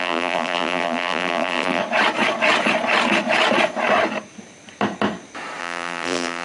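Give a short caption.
Spoon stirring liquid in a plastic jug.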